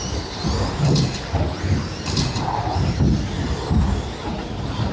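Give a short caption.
Electric 1/10-scale RC stadium trucks with 13.5-turn brushless motors running on an indoor carpet track: high motor and gear whine over a steady hiss, with about eight irregular low thumps as trucks land jumps and knock into each other after a pile-up.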